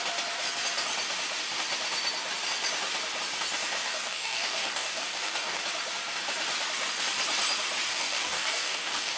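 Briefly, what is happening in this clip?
Loaded freight train of covered goods wagons running past at speed close by: a steady, loud rush of steel wheels on rail with rattling.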